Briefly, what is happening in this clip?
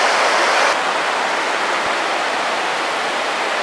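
Ocean surf breaking and washing up a beach.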